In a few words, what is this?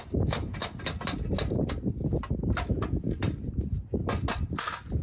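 mallet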